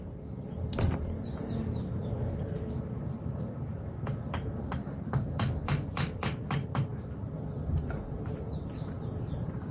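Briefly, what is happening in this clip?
Hammer striking brick in sharp taps.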